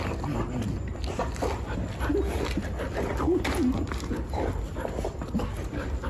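Dogs whining and whimpering in excitement as they greet their owner, with a couple of short rising-and-falling whines midway, amid scuffling.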